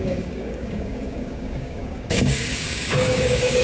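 Metro train standing at a station: a low rumble, then a sudden loud hiss of air with a thump about two seconds in as the doors open, followed by a steady tone from about three seconds in.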